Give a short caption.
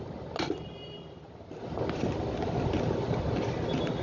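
Hammer blows on a steel spike held against the leather upper of a steel-toe safety shoe: a dozen or so sharp metal strikes at irregular intervals, some in quick pairs, over a steady background hiss.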